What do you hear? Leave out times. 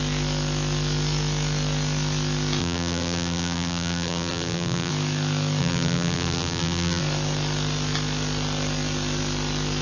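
Steady electrical hum with hiss, and a few faint ticks.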